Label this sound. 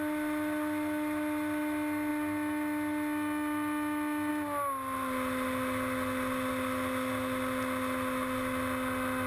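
RC plane motor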